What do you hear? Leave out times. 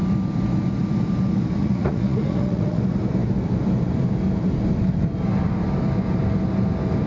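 Steady cabin noise of a Boeing 777-300ER on approach, heard from inside the cabin over the wing: a deep rumble of airflow and its GE90 engines, with faint engine tones that shift in pitch a few times.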